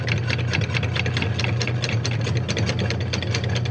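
Anchor windlass hauling in chain, the links clicking rapidly and evenly over the gypsy, with a steady low hum underneath.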